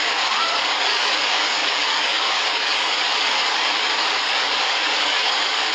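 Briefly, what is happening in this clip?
A rain-fed lahar of muddy floodwater rushing past as a fast torrent, a steady hissing rush with no breaks.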